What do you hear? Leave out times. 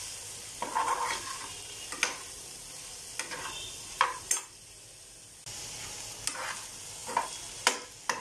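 Potato and pea curry sizzling in a frying pan while a metal spoon stirs it, scraping and clacking against the pan.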